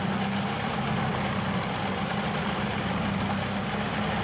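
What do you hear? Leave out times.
Eschlböck Biber 84 wood chipper and its drive engine running at a steady speed, with an even, unchanging hum.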